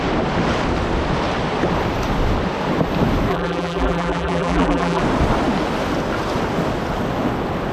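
Whitewater rapid rushing and splashing around an inflatable packraft as it runs through. The rush of churning water is steady and loud.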